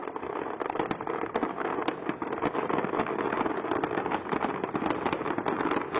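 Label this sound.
fireworks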